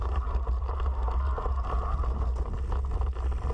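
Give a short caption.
Riding noise from an electric mountain bike picked up by a handlebar camera: a heavy wind rumble on the microphone, knobby plus-size tyres rolling over concrete and grass, and the frame and cables rattling and clicking.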